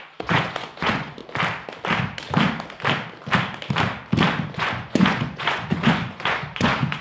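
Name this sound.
clapping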